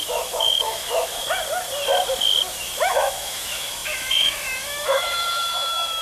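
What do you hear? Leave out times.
Short animal calls, yelps or squeals, several in a row.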